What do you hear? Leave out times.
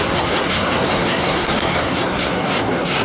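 Small homemade solenoid engine running: a steady mechanical noise from its moving parts.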